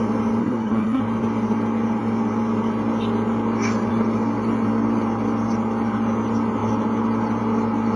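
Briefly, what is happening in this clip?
Room tone: a steady low hum over even hiss, with a few faint clicks scattered through.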